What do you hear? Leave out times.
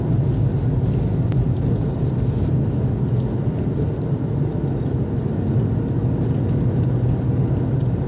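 Car driving, heard from inside the cabin: a steady low engine and road rumble.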